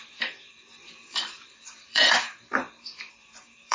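A spoon scraping and clicking against a bowl while stirring thick semolina (suji) idli batter, in short irregular strokes, the loudest about two seconds in and near the end.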